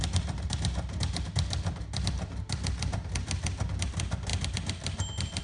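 1958 Royal Quiet de Luxe manual typewriter being typed on quickly: a fast, clattering run of keystrokes with two brief pauses. Near the end the margin bell dings once, warning that the right margin is near.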